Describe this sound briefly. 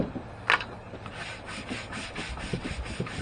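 Charred post oak board being scrubbed by hand.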